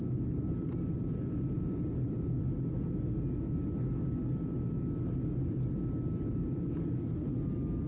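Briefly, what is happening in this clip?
Boeing 737-800 cabin noise heard from a window seat: the steady roar of the CFM56 turbofans and airflow during the descent on approach.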